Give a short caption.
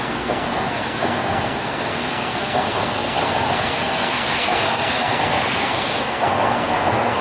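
N700A Shinkansen train pulling out of the station and running past at close range, a steady running noise of motors and wheels.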